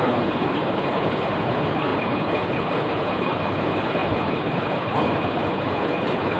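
Steady rushing background noise with a faint high-pitched whine running through it, with no distinct events.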